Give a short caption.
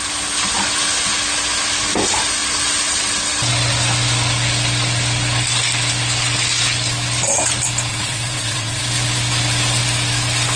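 Beef chuck roast searing in oil in a hot pan: a steady sizzle.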